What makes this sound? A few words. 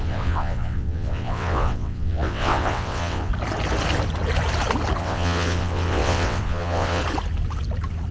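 kayak paddle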